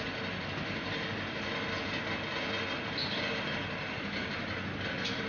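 Nut roasting and processing line machinery running: a steady mechanical rattle and rumble. There is a brief high squeak about three seconds in and a sharp click near five seconds.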